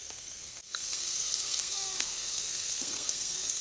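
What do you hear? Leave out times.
Onions frying in oil in a pan, a steady sizzle that jumps louder and softer at several edits, with a few small taps and scrapes of a wooden spatula.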